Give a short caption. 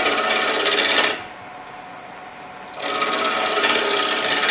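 Long-handled bowl gouge cutting a large wooden bowl blank spinning on a wood lathe.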